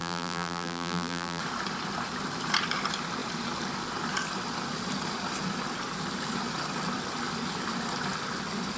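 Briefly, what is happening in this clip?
Steady rushing and swirling of water spinning down a whirlpool vortex in a tank.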